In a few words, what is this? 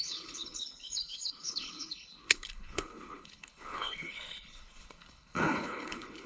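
birds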